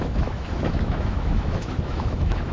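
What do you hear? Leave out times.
Wind buffeting the microphone aboard a sailboat under way, a steady rumbling rush, with scattered faint rustles and knocks from the sails and rigging.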